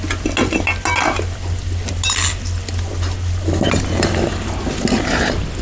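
A metal cooking utensil clinking and scraping against a pan as meat is stirred, in several separate strikes about a second apart.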